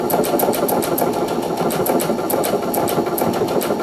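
Brother sewing and embroidery machine running steadily, its needle mechanism ticking quickly and evenly as it sews a wide sideways-fed decorative wave stitch.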